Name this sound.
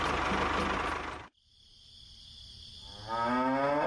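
cow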